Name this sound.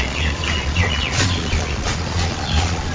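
bird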